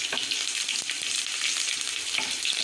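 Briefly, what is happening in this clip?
Crushed garlic cloves sizzling in hot tempering oil with mustard seeds, split dals and cumin: a steady crackling sizzle. A wooden spatula stirs and scrapes through it, with a few light knocks against the pan.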